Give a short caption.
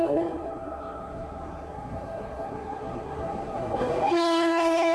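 Long Island Rail Road commuter train sounding its multi-tone horn in two blasts as it approaches a level crossing.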